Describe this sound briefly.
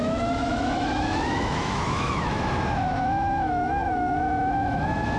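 Brushless motors and propellers of a GEPRC Mark 5 FPV quadcopter whining.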